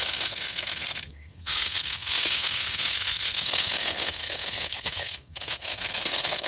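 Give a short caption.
Aluminium foil crinkling and rustling in three long bursts as it is wrapped and pressed around a glass distillation flask and condenser.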